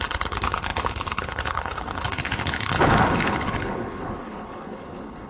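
Fireworks display firing a rapid volley of low-level comets and shells: a dense string of quick pops, one loud bang about two and a half seconds in, then a fading rumble.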